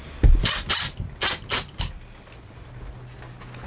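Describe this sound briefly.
Ryobi cordless impact driver driving screws into cedar ceiling boards in five short bursts of rapid hammering clatter over a motor whine. A couple of sharp knocks on wood come between bursts.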